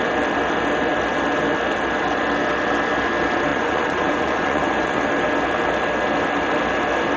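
Water rushing through a partly closed ball valve and venturi injector as the valve is turned to throttle the motive flow: a steady turbulent rush with a fast rattle and a faint steady high tone, growing louder just at the start and then holding even.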